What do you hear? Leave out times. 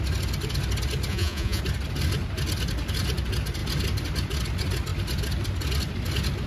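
1928 Ford Tri-Motor 5-AT-B's nine-cylinder Pratt & Whitney Wasp radial engines running with a dense, crackling sound.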